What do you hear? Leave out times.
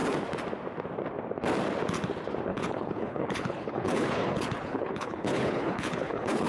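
Consumer firework cakes (multi-shot batteries) firing in a continuous barrage.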